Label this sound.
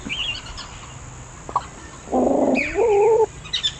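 chicken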